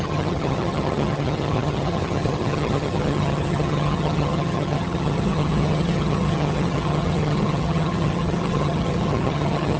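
Steady mechanical hum with a low droning tone, which weakens a little near the end.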